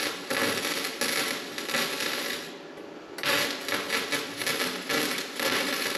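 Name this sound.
welder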